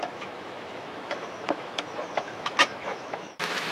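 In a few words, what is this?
frying food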